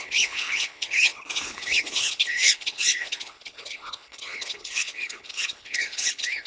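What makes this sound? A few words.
cormorant chick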